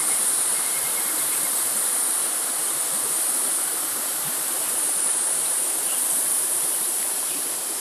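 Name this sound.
insects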